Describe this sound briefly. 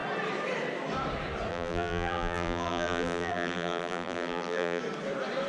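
Overlapping indistinct voices of many people talking and calling out in a gymnasium, with the reverberation of a large hall.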